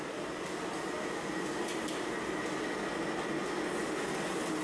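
Steady roar of a busy commercial kitchen, its extractor hoods and cooking stations running, with two faint clicks about two seconds in.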